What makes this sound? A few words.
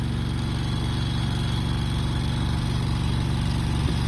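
engine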